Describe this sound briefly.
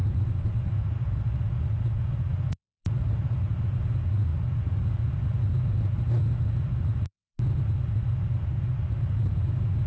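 Steady low rumble of a cruise ship's engines under way.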